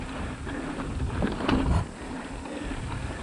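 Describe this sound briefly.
Mountain bike rolling fast down a dry dirt singletrack: steady tyre rumble with wind on the microphone, and sharp clicks and knocks from the bike over bumps.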